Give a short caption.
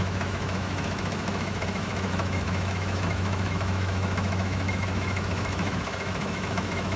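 Small tracked rice combine harvester running steadily while cutting rice: a constant engine drone with the clatter of its machinery.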